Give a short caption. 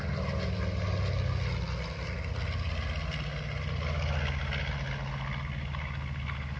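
Twin-engine piston propeller plane flying low past, a steady drone from its engines and propellers that shifts in pitch, over wind and surf noise.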